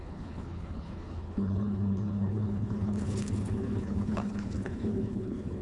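Boat motor running steadily, a low drone that gets louder and takes on a clear pitch about one and a half seconds in, then holds.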